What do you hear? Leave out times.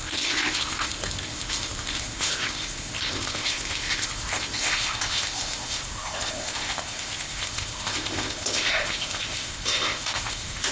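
Chicharon bulaklak (pork mesentery) frying in hot oil in a pan, sizzling steadily with frequent sharp pops. A metal spatula stirs and scrapes through the pieces.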